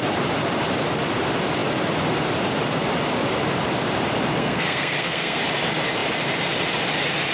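Steady outdoor background noise, an even rush with no distinct events; about four and a half seconds in, a higher hiss switches on abruptly and stays.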